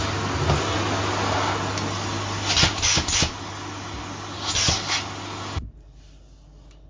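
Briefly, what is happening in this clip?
Vacuum cleaner running on carpet, with sharp crackles as it sucks up gritty debris.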